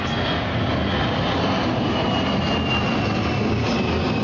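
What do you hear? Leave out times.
Twin-engine jet airliner at take-off power climbing away.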